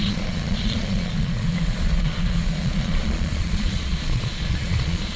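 Jet ski running at speed across open water, its engine droning steadily under a buffeting rumble of wind on the microphone.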